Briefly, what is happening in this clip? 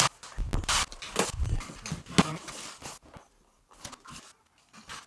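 Utility knife scoring luxury vinyl plank against a metal straight edge.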